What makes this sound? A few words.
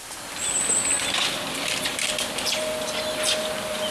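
birds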